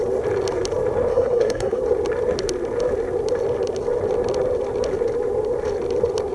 Aukštaitija National Park, Lithuania, old fishing net - old fishing net
recording from ongoing Debris Ecology project: contact microphones on found object - old fishing net in the wind
Ignalina district municipality, Lithuania, 29 April, 15:45